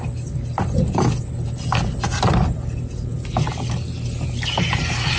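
Water-soaked white chalk blocks being pressed and broken by hand in a bowl of water: a series of separate soft crunches and cracks, then a faint steady fizzing hiss starting a little before the end.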